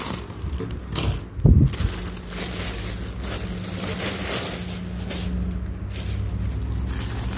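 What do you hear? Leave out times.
Plastic crinkling and rustling as a grey plastic mailer bag and the clear plastic sleeve of a barber's cape are handled and turned over, with a few dull bumps along the way.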